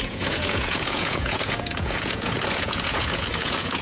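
Paper crinkling and rustling as a brown paper takeout bag and a paper sandwich wrapper are handled, a steady run of small crackles.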